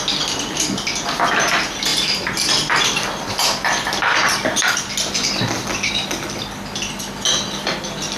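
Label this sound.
lace bobbins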